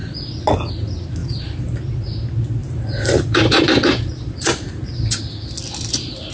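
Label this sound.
rooster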